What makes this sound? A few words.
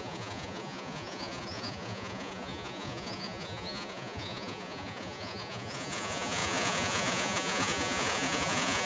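waterfall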